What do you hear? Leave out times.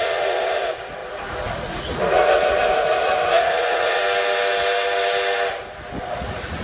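Steam whistle of Black Hills Central Railroad locomotive No. 110, heard from a coach behind it. It sounds a chord of several notes in the grade-crossing signal: long, long, short, long, the last blast held longest.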